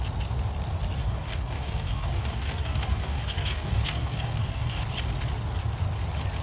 sound of dry oak leaves in the wind and traffic hum of the nearby motorway, on a bright winter day, Tempelhof, old airport area.
(SD702, AT BP4025)
Berlin, Germany, 28 December 2012